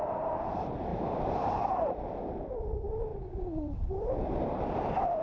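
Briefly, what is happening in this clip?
Strong wind rushing over an action camera's microphone in paraglider flight, with a thin whine that keeps sliding up and down in pitch.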